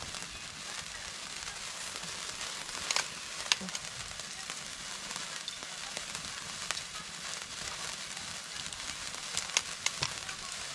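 Fire crackling over a steady hiss, with scattered sharp pops: a few around two and a half to three and a half seconds in and a cluster near the end.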